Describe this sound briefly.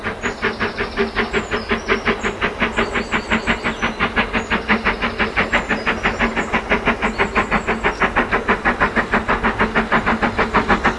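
BR Standard Class 9F steam locomotive working hard as it pulls away and comes closer.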